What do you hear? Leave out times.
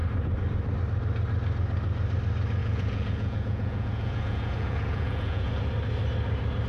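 Diesel freight locomotives passing at the head of a freight train, their engines running with a steady low rumble.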